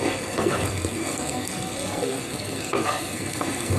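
Sliced onions sizzling in mustard oil in a non-stick frying pan while a wooden spatula stirs them, with a few sharp knocks of the spatula against the pan, the loudest about three seconds in.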